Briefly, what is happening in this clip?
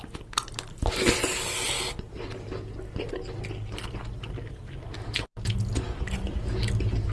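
Close-miked chewing and mouth sounds of a man eating oily mutton curry and mutton trotters with rice: many small wet clicks and smacks.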